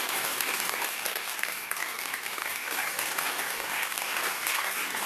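Audience applauding, a dense crowd of clapping hands, loud throughout and tailing off at the end.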